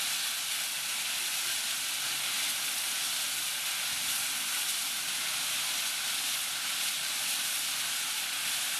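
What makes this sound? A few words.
steam locomotive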